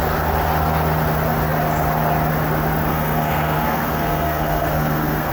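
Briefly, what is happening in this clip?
Slingshot shot.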